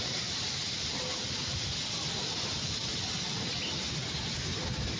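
Steady hiss of outdoor background noise with irregular low rumbling underneath, a little stronger about five seconds in; no meowing.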